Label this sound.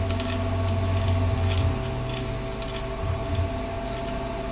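copper wire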